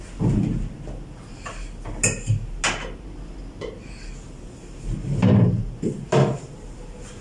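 Kitchen handling noise: a handful of separate knocks and clatters, like dishes and cupboard doors being handled, the loudest a little past halfway.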